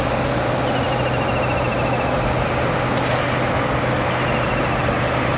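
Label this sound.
ambient noise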